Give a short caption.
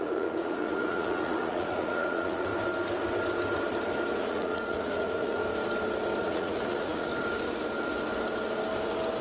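Several G-scale model trains running on track laid on a hardwood floor: a steady electric-motor whine over the rolling rumble of wheels on the rails, with light clicking.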